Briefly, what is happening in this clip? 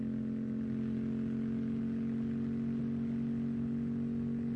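2019 Yamaha MT-07's parallel-twin engine running through an Akrapovic full exhaust system while the bike cruises at a steady speed.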